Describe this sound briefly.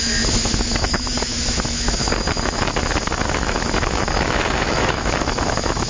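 F550 hexacopter's electric motors and propellers humming steadily, with a high whine above, heard from the camera on board and mixed with wind rushing over the microphone.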